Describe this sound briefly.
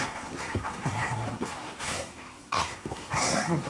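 Small dog growling in irregular bursts while rolling and rubbing itself over the carpet, in a post-bath frenzy, with scuffing against the carpet between growls.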